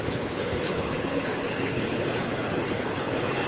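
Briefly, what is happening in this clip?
Double-stack intermodal freight train's container well cars rolling past.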